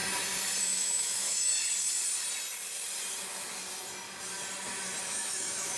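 Refrigerated boxcars of a freight train rolling past close by: steel wheels on the rails give a steady grinding, rubbing rush with faint thin high-pitched squealing tones over it, dipping briefly about three and a half seconds in.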